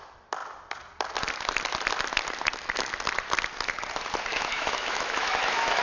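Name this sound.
audience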